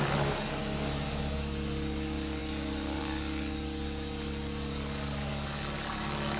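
Align T-Rex 700X electric RC helicopter in flight, its main rotor spinning at about 2000 rpm headspeed with a steady, even drone from rotor and motor. Louder and rougher for the first moment, settling to a steadier, slightly quieter level under a second in.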